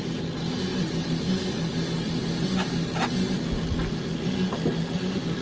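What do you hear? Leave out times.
A low, steady drone whose hum swells and fades in slow pulses.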